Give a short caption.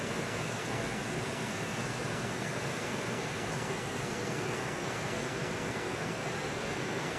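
Ventilation fans of a parked Stadler FLIRT 415-series electric train running steadily: an even rushing noise weighted to the low end.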